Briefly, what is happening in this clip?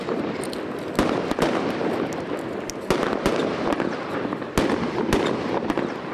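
Lesli 'Pamela' fireworks cake firing shot after shot in quick succession, with launch thuds and bursting stars over a continuous hiss of burning effects.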